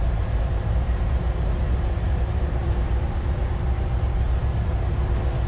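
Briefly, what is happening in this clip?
Volvo B7TL double-decker bus cruising at steady speed, heard from the driver's cab: its rear-mounted six-cylinder diesel running under load over a heavy, even road rumble, with a steady whine held throughout.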